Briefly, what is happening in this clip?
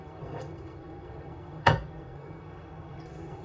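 Kitchen cooking sounds: chopsticks clinking and scraping against a small metal saucepan of soup, and the pan knocking against a ceramic bowl as the soup is poured out. Scattered sharp clinks sound over a steady low hum.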